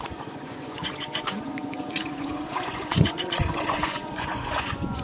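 Shallow muddy water splashing and trickling in a mesh fishing net, with many small splashes and a louder knock about two and a half seconds in.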